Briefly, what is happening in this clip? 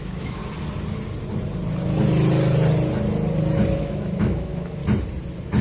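Metal clicks from a rack-and-pinion steering gear being reassembled by hand, as a threaded plug is turned into the pinion housing.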